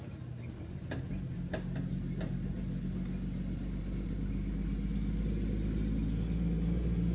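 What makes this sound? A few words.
motor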